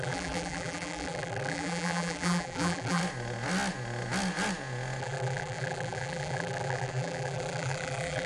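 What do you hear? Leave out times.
Traxxas Nitro 4-Tec's small nitro engine running on its first start.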